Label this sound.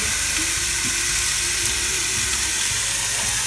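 sizzling steak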